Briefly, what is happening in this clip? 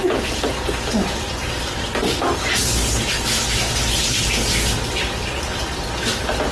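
Thick tomato spaghetti sauce heating in a wide aluminium wok over a gas burner, coming up to the boil: a steady hiss with scattered small pops and ticks from the sauce.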